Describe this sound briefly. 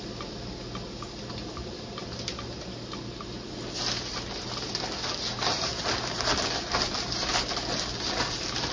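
Chicken frying in an electric deep fryer.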